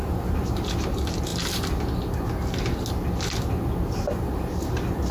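Potting soil poured from a plastic cup into cut plastic-bottle planters: faint, scattered rustling of falling soil, with one sharp click about four seconds in, over a steady low background rumble.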